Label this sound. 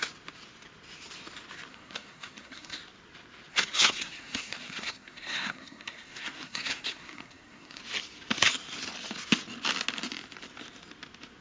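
cardboard box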